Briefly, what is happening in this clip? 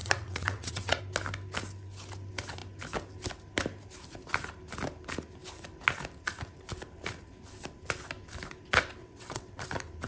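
Oracle card deck being shuffled by hand.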